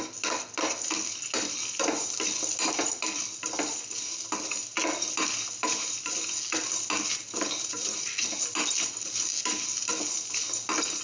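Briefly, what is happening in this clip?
Sliced onions and whole spice seeds sautéing in hot oil in a metal pan: a steady sizzle under repeated, irregular scrapes and taps as a spatula stirs them against the pan.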